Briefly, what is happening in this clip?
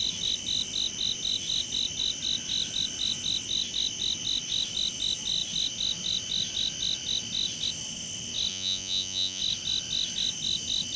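Chorus of night insects.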